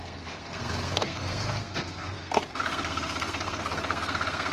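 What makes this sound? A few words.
tractor engine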